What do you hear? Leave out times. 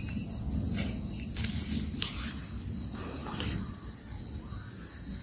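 Crickets trilling in a steady, even high pitch over a continuous low rumbling noise.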